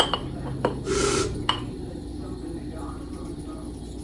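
A few sharp clinks of an aerosol can against a glass mason-jar mug. About a second in comes a short hiss as the Reddi-wip whipped-cream can sprays into the glass.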